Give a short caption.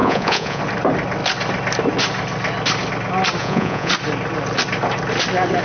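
Steady low hum of an idling pickup truck engine under frequent sharp clicks and knocks of a shovel working material in the metal truck bed and dry stalks being handled and cracked, with faint voices.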